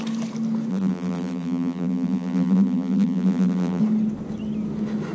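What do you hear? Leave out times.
Wind noise on the microphone over a steady low hum.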